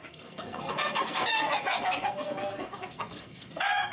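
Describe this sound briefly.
Gamecock roosters crowing again and again.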